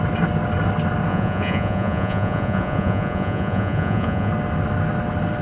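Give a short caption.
A steady mechanical hum with a couple of steady droning tones.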